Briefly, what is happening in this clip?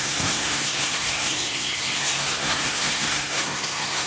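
Steady hiss of a hydrobath dog-wash spraying water.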